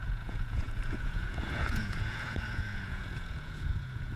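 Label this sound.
snowmobile engine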